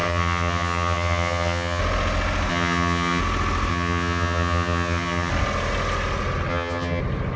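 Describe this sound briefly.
Honda Acty HA4 kei truck's small three-cylinder engine idling steadily.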